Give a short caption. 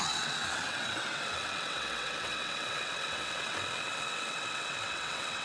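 A Bosch electric mini chopper blends a liquid mix, its motor running with a steady high whine.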